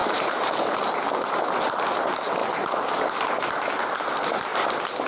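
Applause from many people clapping, dense and steady.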